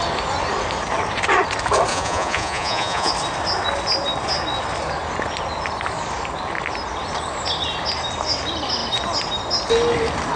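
Outdoor woodland ambience with rustling and a few knocks, the loudest about one and a half seconds in, and short runs of high, evenly repeated chirps.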